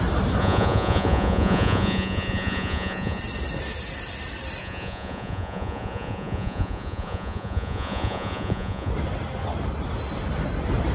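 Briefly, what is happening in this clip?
Freight train of container flatcars rolling past: a steady low rumble of wheels on the rails, with thin high wheel squeals coming and going.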